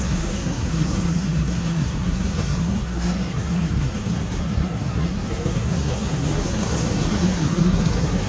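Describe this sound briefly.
Yamaha RX King two-stroke single-cylinder motorcycle engine running.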